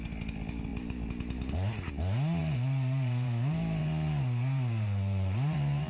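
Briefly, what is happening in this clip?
Jonsered 670 two-stroke chainsaw running loud under load.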